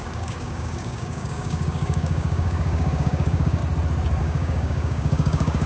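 A motor engine running close by, with a low, fast, even pulse that grows louder about one and a half seconds in and stays loud.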